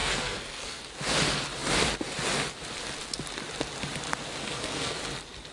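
Crackling rustle of clothing and hands moving right next to a body-worn camera's microphone, in several bursts of about half a second, over a low wind rumble; it drops away near the end.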